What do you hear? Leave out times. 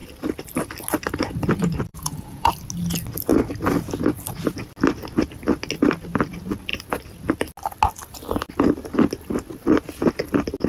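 Close-miked eating: a person biting and chewing, a dense run of sharp crunchy clicks and crackles with short pauses between mouthfuls.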